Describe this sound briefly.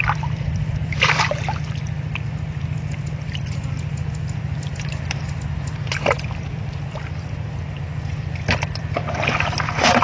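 Hands groping and splashing in shallow muddy water.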